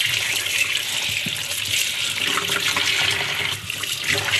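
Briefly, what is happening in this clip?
Kitchen tap running into a steel bowl in a stainless steel sink as mangoes are washed under it by hand, with water splashing.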